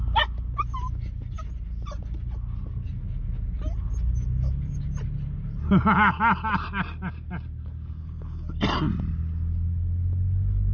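A dog whining and yipping, with a quick run of excited yips about six seconds in and another cry a couple of seconds later, over the low steady running of a vehicle engine.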